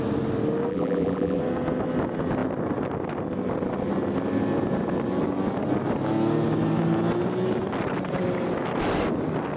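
Snowmobile engine running at speed while towing, its pitch wavering up and down, with wind buffeting the microphone. A brief rush of noise about nine seconds in.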